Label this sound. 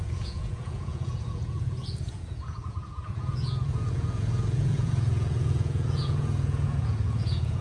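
vehicle engine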